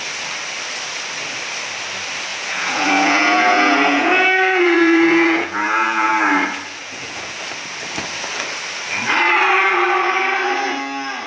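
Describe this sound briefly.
Young cattle mooing.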